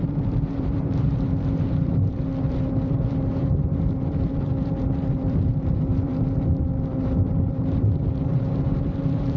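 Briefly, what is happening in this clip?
Suzuki GSX-R600's inline-four engine holding a steady note at highway cruising speed, over a heavy rush of wind and road noise.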